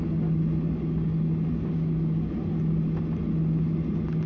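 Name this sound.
airliner cabin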